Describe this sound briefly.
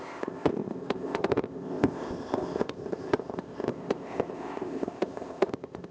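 Rooftop fireworks display going off nonstop: a dense run of sharp bangs and crackling pops over a steady rumbling wash of overlapping explosions.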